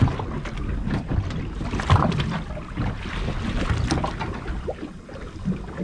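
Wind buffeting the microphone in uneven gusts, with water slapping against the hull of a boat on a choppy sea.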